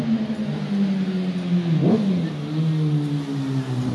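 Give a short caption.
A motor vehicle engine running loud.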